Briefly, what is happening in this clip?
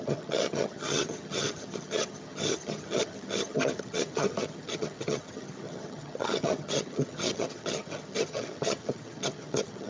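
A pen drawing on paper.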